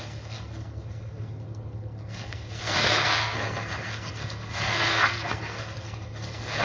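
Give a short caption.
Soap-soaked foam sponges, thick with suds, being squeezed by hand in a sink.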